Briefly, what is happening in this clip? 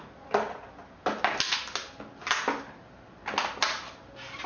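Plastic water bottle crackling and crunching as it is stepped on and crushed under block-heeled pumps, with heels clacking on a tiled floor.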